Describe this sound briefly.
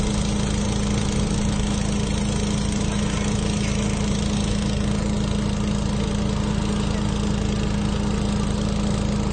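Small engine running steadily at a constant speed, a continuous drone with a strong low hum, from the equipment working a rail weld.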